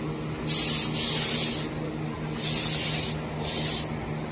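Compressed air hissing from a hand-held air gun in the paint booth, three short bursts of about a second or less each. A steady low hum runs underneath.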